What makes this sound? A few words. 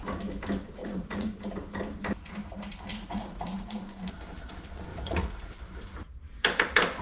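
power tool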